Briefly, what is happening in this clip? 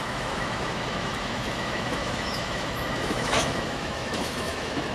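Freight train of grain hopper wagons rolling past.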